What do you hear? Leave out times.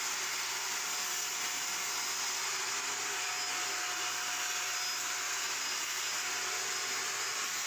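Corded 600-watt handheld stick vacuum cleaner running steadily: an even rush of air with a constant whine from its electric motor.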